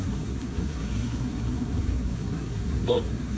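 iPhone call on speakerphone connecting: a steady low rumble with a short beep about three seconds in.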